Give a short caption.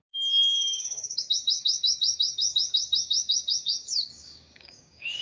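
A pleci (white-eye) singing.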